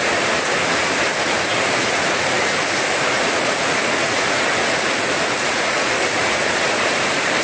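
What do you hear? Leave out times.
Steady rain falling on a wet paved yard, an even hiss of drops splashing on the hard ground that never lets up.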